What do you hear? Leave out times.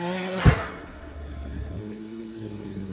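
A 2023 Ski-Doo Expedition Xtreme's turbocharged Rotax 900 ACE Turbo R engine, breathing through a Straightline trail muffler, revving as the snowmobile approaches.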